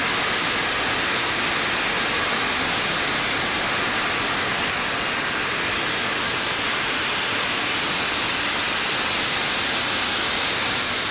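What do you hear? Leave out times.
A loud, steady hiss that does not change, with no tones or knocks in it.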